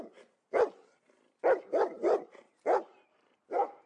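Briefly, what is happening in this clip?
A dog barking over and over, in quick runs of several barks separated by short pauses.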